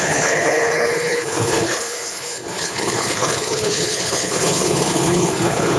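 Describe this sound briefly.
Motorcycles riding in a group, engines running with their pitch rising and falling as riders accelerate and ease off.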